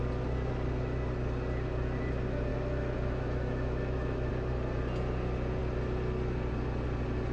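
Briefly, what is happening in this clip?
Tracker Off Road 700 ATV's engine running at a steady speed while riding.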